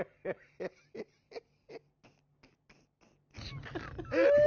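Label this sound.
voice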